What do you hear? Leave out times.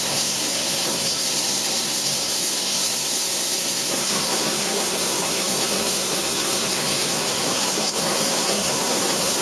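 Cubed meat searing in hot oil in a stainless steel pot, sizzling steadily, with the occasional click and scrape of metal tongs against the pot as the pieces are turned.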